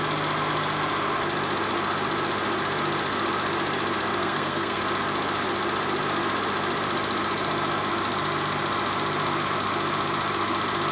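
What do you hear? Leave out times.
Film projector running.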